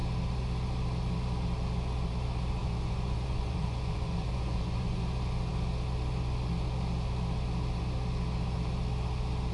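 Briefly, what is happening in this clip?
Cessna 172's piston engine and propeller droning steadily, heard from inside the cabin.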